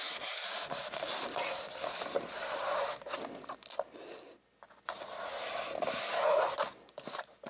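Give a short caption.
Hands rubbing and smoothing damp, Mod Podge–glued paper flat onto a binder cover, a dry brushing rub over the paper.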